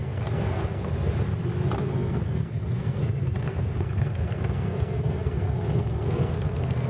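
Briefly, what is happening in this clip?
A procession of large touring motorcycles riding slowly past one after another, their engines making a loud, steady low rumble.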